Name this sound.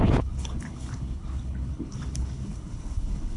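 wind noise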